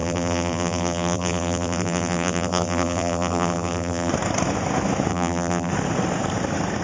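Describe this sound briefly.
Many large touring motorcycles passing in a long, slow column, their engines running together in a steady mass of sound.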